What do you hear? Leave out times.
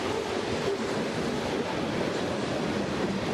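Mixed freight train of covered hoppers, boxcars and tank cars rolling past close by: a steady, loud clatter of steel wheels on the rails with a continuous clickety-clack.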